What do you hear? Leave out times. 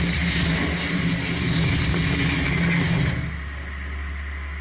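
Waterjet cutting machine cutting through 5 mm plywood: a loud hiss of the jet over a steady hum.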